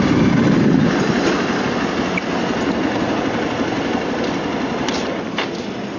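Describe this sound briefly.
Motorcycle running on the move, with steady wind and road noise.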